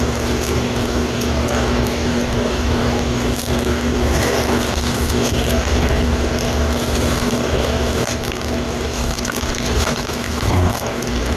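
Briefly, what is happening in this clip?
Fingernail picking and scratching at thin plastic shrink wrap on a plastic Blu-ray case.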